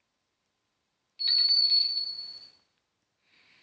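A small bell rung once: a bright, high ring that starts suddenly about one and a half seconds in and fades away over about a second.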